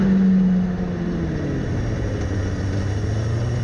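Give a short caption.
Open-wheel dirt-track race car's engine, heard from the cockpit.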